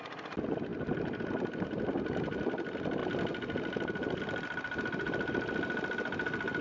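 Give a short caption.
Two-wheel walking tractor's single-cylinder diesel engine running under load while its cage wheels churn through flooded paddy mud.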